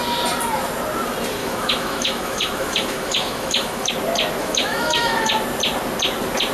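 Common tailorbird calling: a loud, sharp, high note repeated about three times a second, starting about one and a half seconds in after a short pause.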